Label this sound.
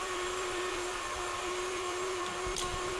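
lathe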